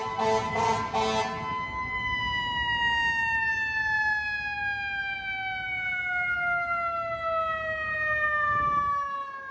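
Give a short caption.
FDNY fire engine arriving.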